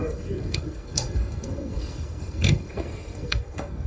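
Handling noise at a toilet's water supply line as it is being disconnected: a few scattered light clicks and knocks of the fittings. There is a brief low voice-like sound about two and a half seconds in.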